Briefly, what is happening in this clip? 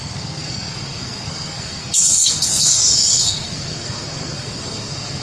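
Outdoor ambience: a steady high-pitched hum over a low rumble.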